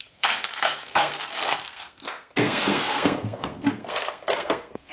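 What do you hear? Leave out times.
Hard plastic tool cases and tools being handled and packed away: a cordless drill set into its moulded plastic case.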